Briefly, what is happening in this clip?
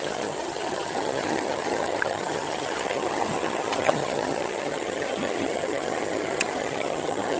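Fast river rapids rushing steadily, with a few brief sharp clicks scattered through.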